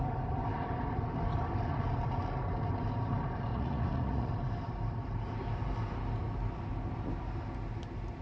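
The volcano show's deep, steady rumble with faint sustained tones above it, easing off over the last few seconds as the fire effects die out.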